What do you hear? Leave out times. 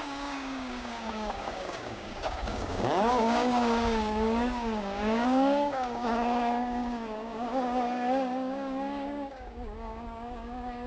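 Rally car engines at high revs on a tarmac stage.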